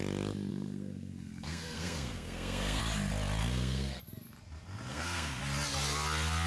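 Motorcycle engines revving hard during stunt riding, the pitch swooping up and down with the throttle. The sound changes abruptly several times, then rises loudly near the end as a bike is lifted into a wheelie.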